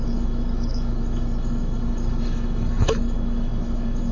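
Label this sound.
camera handling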